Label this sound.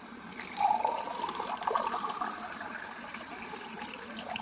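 pouring water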